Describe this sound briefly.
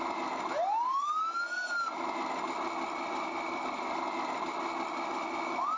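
Benedini TBS Mini RC sound module playing a simulated diesel truck engine through a small speaker, running steadily with a faint wavering high tone over it. Special sounds are triggered over the engine.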